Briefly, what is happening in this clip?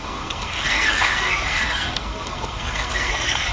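Fishing reel being cranked in three short spells of whirring as a hooked white bass is reeled in, over a steady rumble of wind on the microphone.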